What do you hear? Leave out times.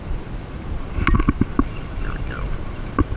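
Sharp clicks and knocks from handling a spinning rod and reel.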